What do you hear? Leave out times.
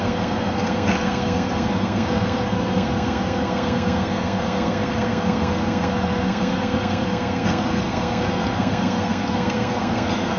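Steady machine hum with a constant tone, like a small fan or motor running.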